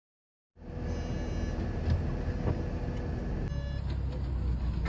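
After a moment of silence, a bus engine runs with a steady low rumble, heard from inside the bus by its doors. There is a short knock near the end.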